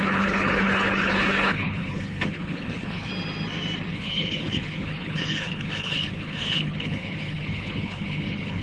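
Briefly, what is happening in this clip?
JCB 3DX backhoe loader's diesel engine running under load as the backhoe digs and dumps soil, a steady loud drone.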